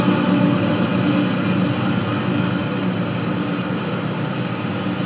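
Union Pacific diesel-electric locomotive running as it moves away, its steady engine drone slowly fading.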